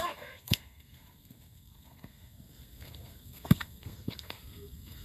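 Hatchet with a half-split stick wedged in its blade struck down against a wooden chopping block, giving a few sharp wooden knocks, the loudest about four seconds in, with light rustling in between. The stick does not split, which the helper puts down to the blade sitting on a knot.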